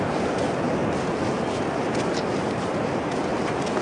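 Steady wind rushing across the microphone, an even noise with no rise or fall.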